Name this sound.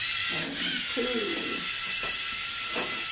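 robot motor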